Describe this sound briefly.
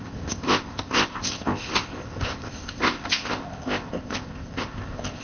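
Chopsticks and a spoon clicking and tapping against bowls and a stew pot while eating, with mouth noises of eating in between.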